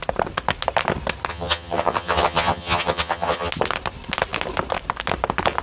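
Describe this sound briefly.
A large batch of popcorn kernels popping in hot oil.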